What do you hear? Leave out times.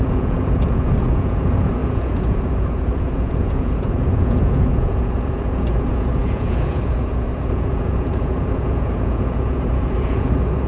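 Car cabin noise while driving slowly, heard from a dashcam inside the car: a steady low rumble of engine and tyres on the road at about 33 km/h.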